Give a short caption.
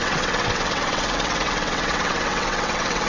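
An engine running steadily, a constant hum with a few faint clicks scattered through it.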